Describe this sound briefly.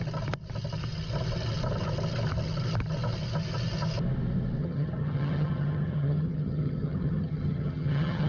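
Vehicle engines running loud and steady.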